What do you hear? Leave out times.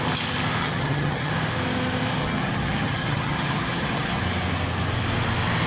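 Hitachi ZX690LCH-6 excavator's diesel engine running steadily under load as the machine digs and lifts earth with its bucket, its pitch shifting a little now and then.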